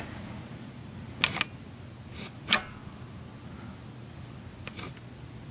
Sound effects > Other mechanisms, engines, machines
Racking and unracking a Remington 870's pump. REMINGTON 870 PUMP